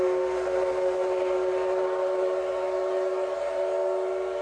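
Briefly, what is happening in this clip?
Steam locomotive whistle held in one long, steady blast of several tones together.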